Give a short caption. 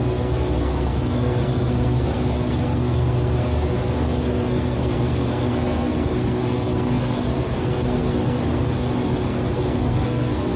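A standing diesel passenger train idling: a steady engine and generator hum with a low rumble.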